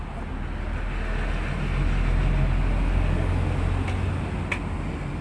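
Road traffic: a vehicle's engine rumble swells about half a second in and fades again as it passes close by. A single short click comes near the end.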